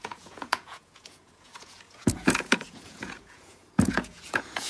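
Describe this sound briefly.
Handling noises from a trowel and a plastic bucket of concrete mix.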